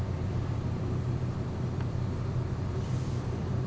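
A steady low hum, with nothing else much above it apart from a faint click about two seconds in.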